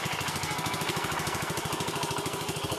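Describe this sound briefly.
An 8 hp single-cylinder diesel engine of an irrigation pumping set running steadily, driving the water pump, with a fast, even firing beat.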